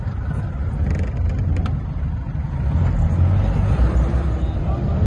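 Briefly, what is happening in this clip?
4×4 jeep engine running as the jeep drives up a rough gravel mountain track, heard from inside the cab, with a steady low rumble and road noise from the stony surface.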